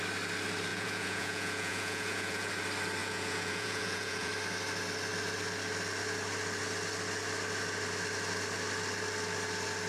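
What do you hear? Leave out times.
Vermeer grinder's diesel engine running steadily at constant speed while grinding corn cobs: a loud, unchanging drone.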